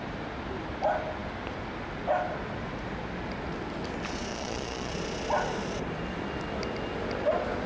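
A dog barking: five short, sharp barks a second or a few seconds apart, over steady city traffic noise, with a low steady hum joining about halfway through.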